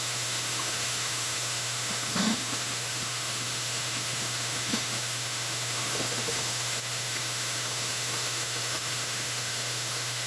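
Chicken breast frying in hot oil in an electric deep fryer: a steady sizzling hiss over a low hum, with a light knock about two seconds in and another near six.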